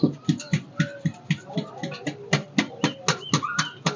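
A round tin flour sieve shaken and tapped by hand over a brass plate while wheat flour is sifted: a quick, irregular run of sharp taps and knocks, about four a second.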